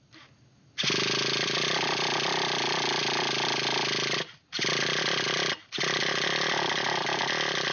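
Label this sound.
electric starter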